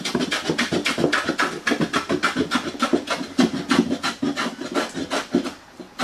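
A No. 5 hand plane with a slightly cambered iron cutting across the grain of a board in rapid short strokes, several a second, taking shavings. The strokes stop about five and a half seconds in, with one last stroke just before the end.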